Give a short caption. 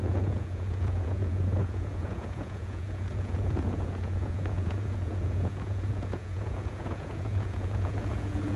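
Chevrolet S10 pickup's stock four-cylinder engine pulling hard, a steady low exhaust drone under load.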